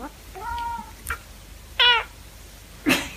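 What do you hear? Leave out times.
A cat protesting at being lain on by another cat.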